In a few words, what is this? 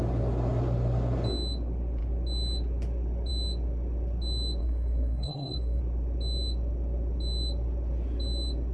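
dishwasher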